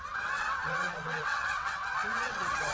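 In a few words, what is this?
goose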